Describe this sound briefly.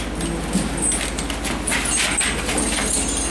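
Heavy steel tire chain on a snowplow truck wheel clinking and rattling in irregular short jingles as it is fitted and tightened by hand.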